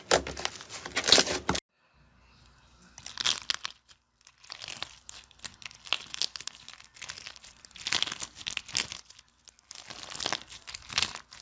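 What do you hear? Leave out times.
Slimes being kneaded, pressed and stretched by hand, giving dense, rapid crackling and popping.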